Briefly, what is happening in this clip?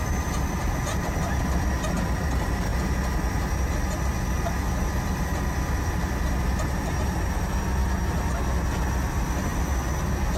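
Truck engine running steadily under way, heard from inside the cab: a continuous heavy low drone mixed with road noise, with a faint high whine that drifts slightly in pitch.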